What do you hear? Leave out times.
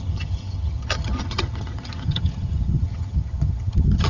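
Aluminium camp-kitchen table and its telescoping leg being handled: a few sharp clicks and knocks.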